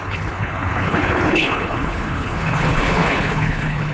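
Road traffic: motor vehicles passing, their noise swelling about a second in and again near three seconds, with a steady low engine hum in the second half.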